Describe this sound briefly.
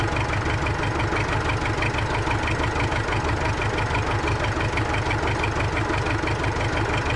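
MTZ-82 tractor's D-240 four-cylinder diesel idling steadily with a fast, even beat, just started after its piston group was replaced.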